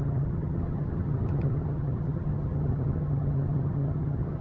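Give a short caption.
Steady, loud low rumble of a moving road vehicle, unbroken throughout.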